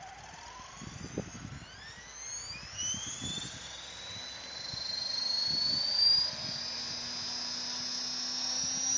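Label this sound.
RC helicopter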